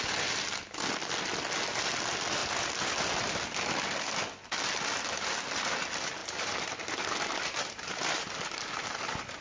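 A plastic potting-soil bag crinkling and rustling as it is squeezed and tipped to pour soil into a plant pot. There are brief pauses about a second in and halfway through.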